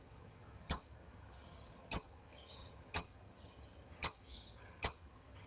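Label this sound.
lovebird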